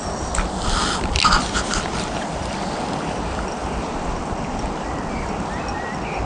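Clicks and knocks of a baitcasting reel and fishing gear being handled, the loudest a sharp click about one and a half seconds in, then a faint steady outdoor hiss.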